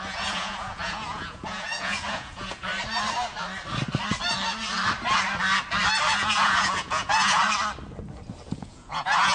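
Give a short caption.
A flock of domestic geese honking, many calls overlapping.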